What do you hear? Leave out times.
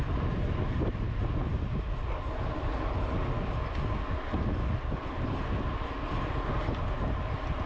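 Steady rumble of a vehicle travelling along a highway: engine and tyre-on-road noise.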